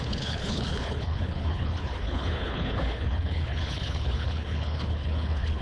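Sportfishing boat's engines running with a steady low rumble, under an even wash of wind and water noise.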